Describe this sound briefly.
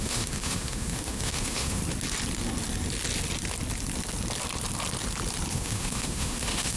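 Wood fire crackling with many irregular small pops under a grill grate where a steak is cooking.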